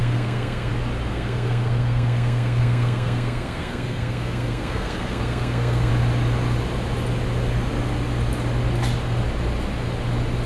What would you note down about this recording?
Rest in the market, Traffic sound, Walk through the market